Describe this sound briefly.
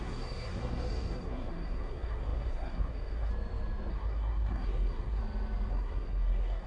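LGMG CMT96 off-highway dump truck's engine running under way, its pitch slowly rising and falling with a heavy low rumble.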